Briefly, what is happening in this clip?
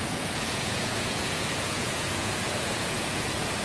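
Small waterfall pouring over rock ledges into white water: a steady, even rush of falling water.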